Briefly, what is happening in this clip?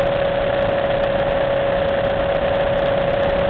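Motorcycle engine running at a steady cruise, with a constant rush of wind and road noise.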